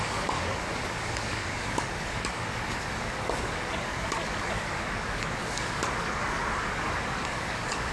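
Tennis ball struck by rackets and bouncing on a hard court during a rally: a series of sharp pops, roughly one every second or so, over a steady low background hum.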